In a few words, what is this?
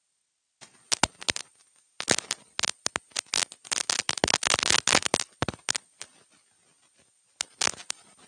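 clicks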